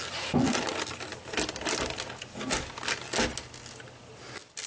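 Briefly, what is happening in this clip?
Crinkling of a plastic anti-static bag as a computer motherboard lying on it is handled, with scattered clicks and knocks.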